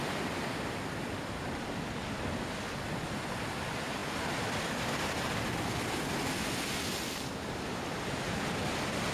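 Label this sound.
sea waves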